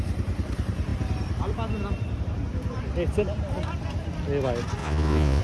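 Royal Enfield Himalayan's single-cylinder engine running at idle with a fast, steady low pulse, getting louder for a moment near the end.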